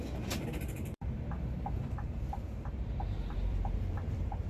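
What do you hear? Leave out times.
A Scania K360iB coach running on the road, a steady low engine and road rumble.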